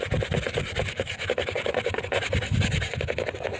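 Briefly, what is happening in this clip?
Hand-held bristle brush scrubbing a soapy metal motorcycle pedal part over a bucket of water, in quick back-and-forth strokes with wet rubbing and dripping.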